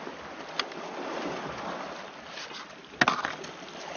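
Steady wash of the sea against the shore, with a light click about a second in and a sharper knock about three seconds in.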